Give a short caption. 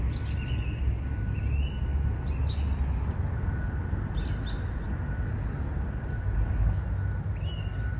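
Outdoor ambience: small birds chirping in short calls and quick runs, over a steady low background rumble.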